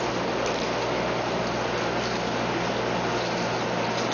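Maltese puppies scampering on a vinyl floor: light ticking of claws and a faint jingling rattle over a steady background hiss.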